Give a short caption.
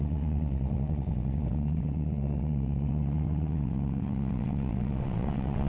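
Motorcycle engine running at road speed, heard from a camera on the bike's fairing, with wind rushing over the microphone.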